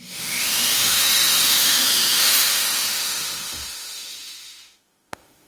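Corded electric drill running, boring a small pilot hole through drywall into a wooden stud. It runs up over the first second, holds steady, then fades away about five seconds in; a single short click follows.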